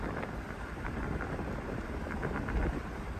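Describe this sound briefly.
Wind buffeting the microphone over road noise from a moving car, loud and rough.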